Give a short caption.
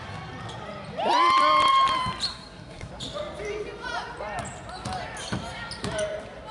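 Basketball game in a gym: spectators shouting and calling out, with a ball bouncing on the hardwood floor.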